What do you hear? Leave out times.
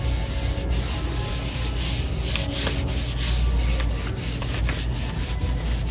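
Soft cloth rubbing butcher block oil into a wooden cutting board: a faint, steady wiping with a few light scuffs.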